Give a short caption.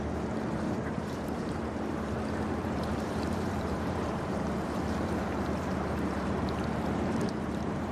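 The CSL St-Laurent, a 738-foot Great Lakes bulk carrier, passing close by: a steady low engine drone with a few held tones, over a constant rush of water and wind.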